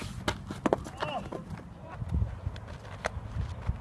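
Wind rumbling on the microphone outdoors, with a few sharp clicks and faint voices in the background.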